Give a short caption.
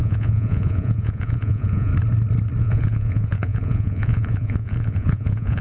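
Rushing wind on the microphone and the steady rolling rumble and rattle of an enduro mountain bike's knobby tyres on loose gravel, heard from a camera mounted on the bike as it descends at speed.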